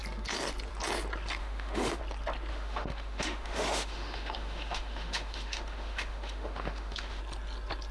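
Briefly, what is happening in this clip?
Close-miked eating of noodles: wet chewing with many small mouth clicks, broken by several long slurps.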